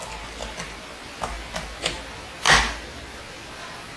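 Computer keyboard keys being typed: a few faint keystrokes, then one louder key strike a little over two and a half seconds in, as a password is entered and sent.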